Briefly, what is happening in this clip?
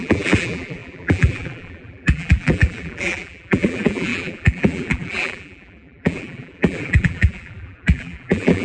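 Aerial fireworks firing in a steady barrage.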